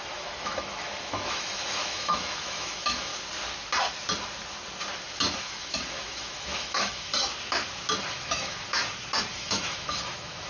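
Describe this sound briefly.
Metal spatula scraping and clanking against a steel wok during a stir-fry, over a steady sizzle of pork belly and vegetables frying in sauce.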